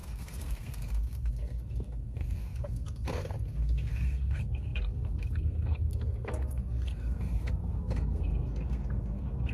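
A person chewing and eating takeout fried rice with a plastic fork from a foam container: scattered small clicks, scrapes and chewing noises over a low steady hum.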